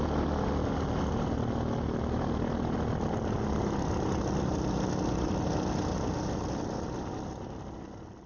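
ScoutZero paramotor's propeller running steadily in flight, a constant hum mixed with wind rush, fading out over the last second or so.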